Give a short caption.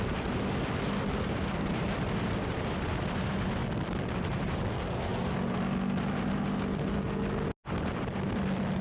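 Yamaha R3's 321 cc parallel-twin engine running under a rider's throttle, its pitch drifting up and down, with wind rushing over the onboard microphone.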